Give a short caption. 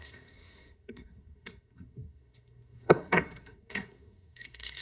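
Ratchet wrench clicking in short strokes as it slowly turns a bolt-and-socket puller, drawing the pump non-return valve body out of a Laycock de Normanville D-type overdrive housing.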